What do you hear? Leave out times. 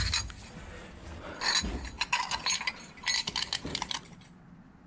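Ceramic bowls and plates clinking and knocking together in gloved hands as they are picked up and stacked, in many short separate clinks, among the shuffle of cardboard boxes.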